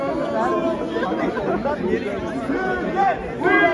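Crowd of students chattering and calling out over one another, with louder shouting from several voices near the end.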